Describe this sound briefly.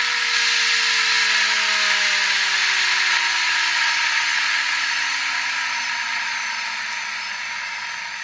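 Home-made belt drive running at high speed: a 120 V DC motor spins an old VCR head drum up through pulleys, giving a steady whine of several tones over an airy hiss.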